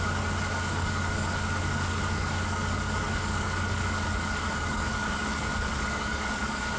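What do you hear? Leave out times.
Mercedes-Benz M272 V6 petrol engine idling steadily, heard from underneath the car by the accessory belt drive, with a thin steady whine over the engine note.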